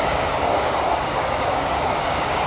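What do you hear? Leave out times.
Kawasaki–CRRC Sifang CT251 metro train running through a tunnel, heard from inside the passenger car: a steady rumble and rush of wheels on rail.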